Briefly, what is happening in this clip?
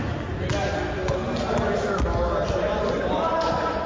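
Volleyball play in a reverberant gym.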